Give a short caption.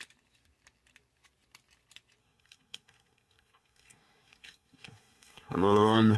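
Light, scattered clicks and taps of hard plastic parts as a Transformers Kingdom Rhinox action figure is twisted and snapped through its transformation by hand.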